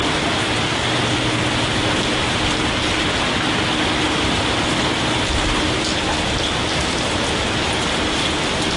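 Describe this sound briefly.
Rain falling steadily on pavement, an even, constant hiss.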